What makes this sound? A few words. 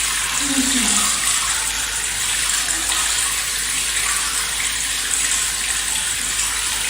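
bath water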